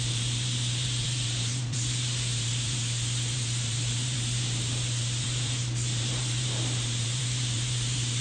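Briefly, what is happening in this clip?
Gravity-feed air spray gun hissing in passes as epoxy primer is sprayed onto a sheet-metal tractor hood.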